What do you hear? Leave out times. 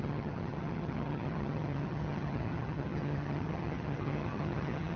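Steady roadway noise of busy city-street traffic.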